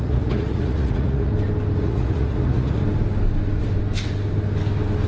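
Steady low machine hum with a faint higher whine over it, and a short sharp click about four seconds in.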